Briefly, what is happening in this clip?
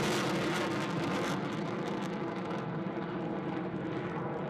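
Panavia Tornado GR4's twin RB199 jet engines passing overhead.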